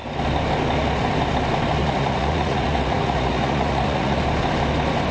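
Fire truck engine running steadily at the scene of a house fire, starting abruptly about a third of half a second in.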